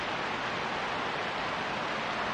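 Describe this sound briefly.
Steady rain and wind, an even hiss with no gusts or drops standing out.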